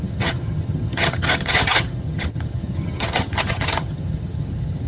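Stickerless Megaminx puzzle being turned by hand: faint runs of plastic clicking as its faces are twisted, in three short bursts.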